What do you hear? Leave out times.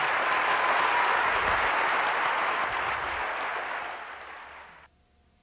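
Audience applauding.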